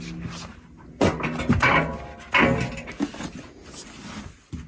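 Handling knocks as a metal air rifle and its parts are moved about on cardboard boxes: three sharp knocks, about a second, two seconds and two and a half seconds in, the middle one with a brief metallic ring.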